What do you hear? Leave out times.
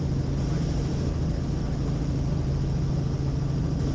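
Helicopter in level flight: the steady drone of its engine and rotors, a constant low hum over an even rushing noise.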